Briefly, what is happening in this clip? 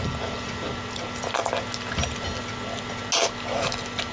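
Close-miked eating of fufu with okra stew by hand: scattered wet mouth clicks and smacks while chewing, over a steady background hum.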